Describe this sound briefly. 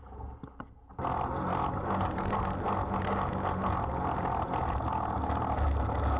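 Honda Pioneer 500 side-by-side's single-cylinder engine running hard under load as it climbs a sand hill, heard from inside the cab.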